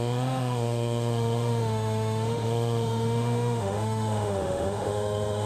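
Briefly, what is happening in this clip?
Large two-stroke chainsaw cutting through the base of a thick teak trunk, running at high revs throughout.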